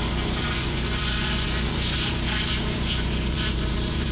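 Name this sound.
pressure washer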